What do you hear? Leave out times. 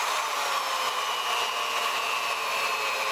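Milwaukee 4204-1 magnetic drill press motor running free, its speed changed with a screwdriver at the exposed speed potentiometer because the speed dial has broken off.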